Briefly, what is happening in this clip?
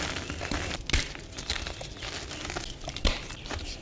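Hands crushing and crumbling thick blocks of reformed gym chalk over loose chalk powder: a steady dusty crunching, broken by frequent sharp snaps as chunks crack apart.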